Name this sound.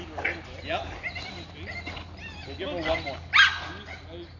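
dog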